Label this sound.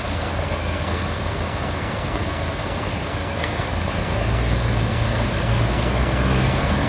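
vehicle engine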